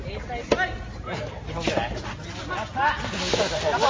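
Voices of people calling and shouting at a distance, in short separate bursts, with a single sharp knock under a second in.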